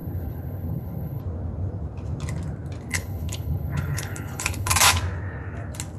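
Small plastic clicks and rattles as a string of ball-bulb fairy lights is handled and threaded along a railing, with a brief louder rustle about four and a half seconds in, over a steady low background rumble.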